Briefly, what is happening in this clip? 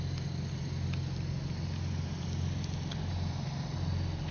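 An engine running steadily with a low hum that holds the same pitch throughout, with a few faint clicks over it.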